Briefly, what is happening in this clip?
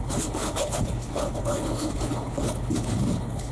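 Hands working on craft pieces at a table: light scratching and rubbing with many small scattered clicks and taps.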